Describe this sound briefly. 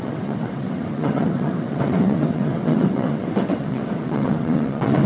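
Midosuji Line subway train running, heard from inside the passenger car: a steady rumble of wheels and running gear with occasional clacks over the rails.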